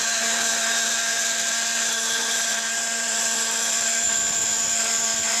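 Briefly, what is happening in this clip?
Ryobi cordless oscillating multi-tool with a multi-material blade cutting into a small block of wood, running at a steady pitch with a high rasp.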